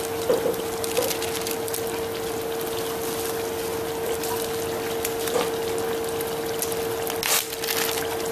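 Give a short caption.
Onions, garlic and sauce cooking in oil in a stainless saucepan: a steady soft sizzling hiss with a constant hum beneath.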